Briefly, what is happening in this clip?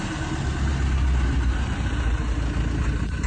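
An ice cream van's engine running as the van drives up, growing louder as it comes closer.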